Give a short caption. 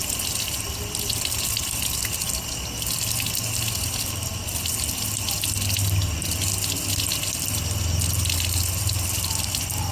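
Water dripping and trickling off a wet rock wall, a steady patter of small drops.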